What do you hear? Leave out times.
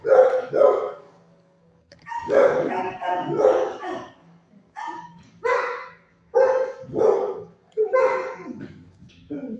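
Dogs in a shelter kennel barking over and over, in loud bursts with only brief pauses throughout.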